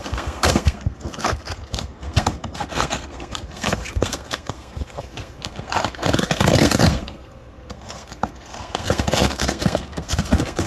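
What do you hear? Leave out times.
Cardboard shipping box being handled and opened by hand: irregular scraping, knocking and rustling of cardboard.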